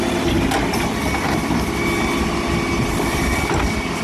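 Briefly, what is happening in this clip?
Refuse truck's hydraulics working the Terberg bin lift.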